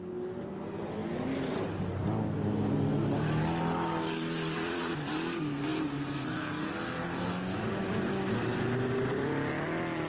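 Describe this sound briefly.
Race car engines revving hard on a gravel track, their pitch rising and falling again and again with throttle and gear changes, over a steady hiss of tyres on loose gravel. A green VW Beetle bilcross car is the car in view.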